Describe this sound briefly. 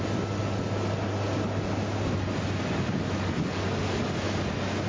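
Prototype Honda BF90 four-stroke outboard running with a steady low hum as the boat moves along, under heavy wind buffeting on the microphone and water noise.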